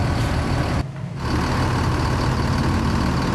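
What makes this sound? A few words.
vehicle engine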